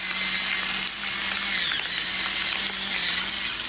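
Pepper mill grinding black pepper over a pan of frying gnocchi and cherry tomatoes, a steady grinding that stops shortly before the end, with the oil sizzling underneath.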